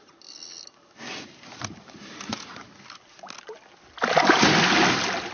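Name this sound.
fish splash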